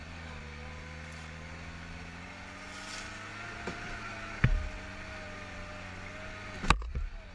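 Off-road buggy engine running steadily while driving, its pitch wavering a little. Two sharp knocks cut through, about four and a half seconds in and again, louder, about six and a half seconds in.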